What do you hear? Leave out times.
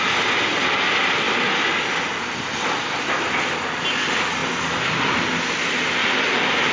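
Cutting torch hissing steadily as it cuts through the steel wall of a smokestack.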